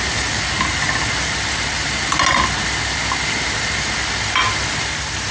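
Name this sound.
food processor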